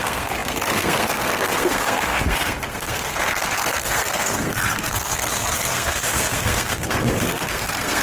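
Rough, heavy paper pieces of a vintage sewing pattern rustling and crinkling faintly as they are smoothed and folded by hand.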